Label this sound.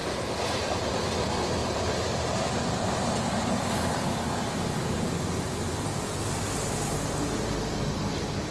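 train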